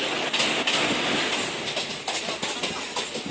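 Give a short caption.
Passenger express train passing close by behind an electric locomotive: a loud rush of wheels and air with the clatter of wheels over rail joints.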